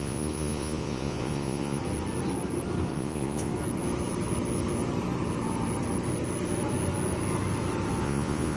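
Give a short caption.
Diesel engine of a JCB backhoe loader running steadily under load as the machine digs mud, with a few faint clinks.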